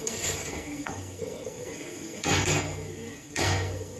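Three sharp metal knocks, two close together about two and a half seconds in and one about a second later: a metal spatula knocking against an aluminium kadai of curry.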